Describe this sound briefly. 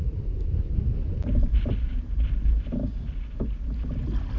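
Strong wind buffeting the microphone over rough water.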